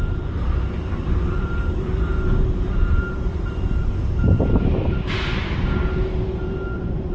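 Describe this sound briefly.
Semi truck reversing with its backup alarm beeping steadily over the low rumble of the diesel engine.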